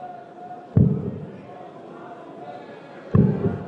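Two darts striking a bristle dartboard, each a sharp thud, about two and a half seconds apart, over a low arena crowd murmur.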